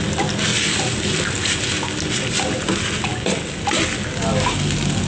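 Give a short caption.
Noodles being stir-fried in a wok: a steady sizzle of hot oil, with the metal spatula scraping and knocking against the pan a few times as it tosses the noodles through the seasoning.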